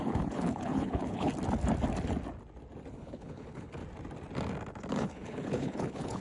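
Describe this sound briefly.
Radio-controlled 4x4 scale crawler driving over loose gravel, stones crunching and rattling under its tyres.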